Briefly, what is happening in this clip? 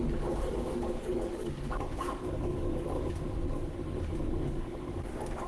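Bambu Lab A1 3D printer running a print: its stepper motors hum and whir in shifting tones as the print head and bed move.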